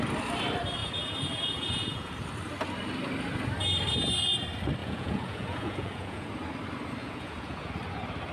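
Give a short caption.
Busy street traffic: engines and tyre noise from passing cars and auto-rickshaws.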